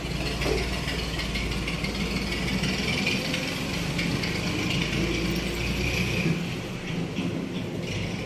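A steady low mechanical hum, like a running engine or motor, whose deepest part drops away about two-thirds of the way through, with faint metal clinks of steel crankshaft parts being handled.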